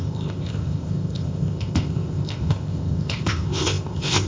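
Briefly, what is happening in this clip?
Close-up eating sounds of a person eating fish and rice by hand: scattered short clicks and smacks of chewing and of fingers picking at the plate, over a steady low hum.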